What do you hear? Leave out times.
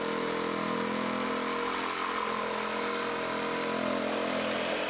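Mafell P1CC jigsaw cutting a tight curve in timber with an ordinary blade.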